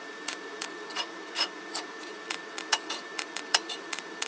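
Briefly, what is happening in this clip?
Metal parts clinking and knocking as a stainless-steel wire grill basket and a square steel tube are handled and slid together on a steel welding table: many small irregular clicks.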